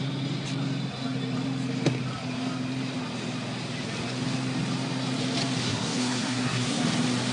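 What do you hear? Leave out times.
Kawasaki stand-up jet ski's two-stroke engine running with a steady drone that shifts a little in pitch as the craft carves across the water, heard at a distance.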